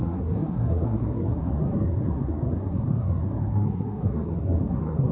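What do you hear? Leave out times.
Roar of a twin-engine F/A-18 jet fighter passing overhead.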